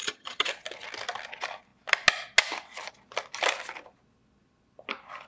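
Clear plastic packaging crinkling and rustling with sharp clicks as gel polish brush caps are handled and pulled out of their plastic sleeve. Two sharp snaps come a little after two seconds, then a pause and a short burst of rustling near the end.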